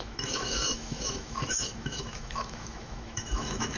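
Cutlery scraping and clinking on a plate as a man eats, with a sharper clink a little under two seconds in.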